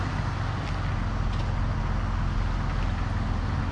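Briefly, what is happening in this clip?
Jeep XJ engine running steadily.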